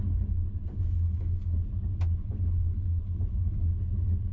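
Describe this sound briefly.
Steady low rumble of a moving passenger train heard from inside the carriage, with scattered short clicks and knocks.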